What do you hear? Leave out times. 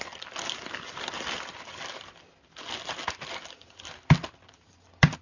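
Plastic biscuit packaging crinkling and rustling.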